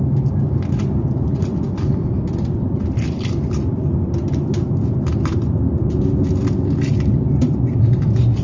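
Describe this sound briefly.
A century egg being peeled by hand: scattered small clicks and crackles as pieces of shell crack and come away.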